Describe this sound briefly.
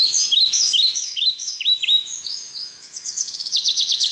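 Several birds chirping and singing.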